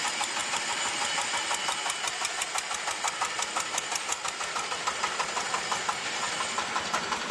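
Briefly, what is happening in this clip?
Concrete block making machine running with a fast, steady mechanical rattle.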